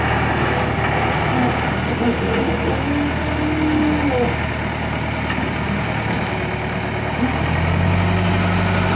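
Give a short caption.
Heavy diesel engines of a backhoe loader and a farm tractor running steadily.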